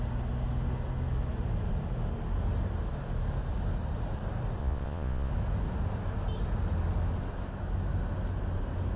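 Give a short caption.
Steady, loud wind rumble on an action camera's microphone while riding a motorbike at road speed, with the bike's engine and tyre noise underneath.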